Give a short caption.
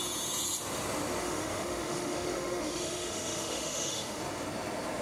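Steady workshop machinery running.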